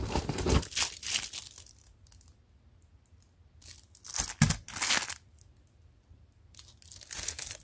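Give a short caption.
Cardboard box and paper wrapping of small fireworks being handled and opened: irregular bursts of rustling with small clicks, separated by short quiet pauses.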